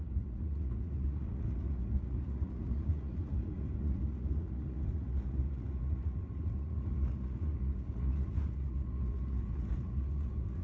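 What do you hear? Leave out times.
Cabin noise inside a Boeing 737-800 on final approach: a steady rumble of engines and airflow.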